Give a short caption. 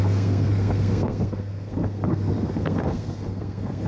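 Wind buffeting the microphone on a moving motorboat, over a steady low engine drone and the rush of the wake water.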